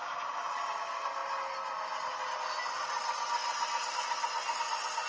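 Sound decoder in an Irish 181 class model diesel locomotive playing its engine sound through a small 30x17 mm speaker as the model runs hauling wagons. The engine note is steady at first, then takes on a quick, regular pulsing from about three seconds in.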